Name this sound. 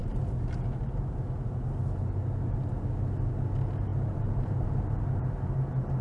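car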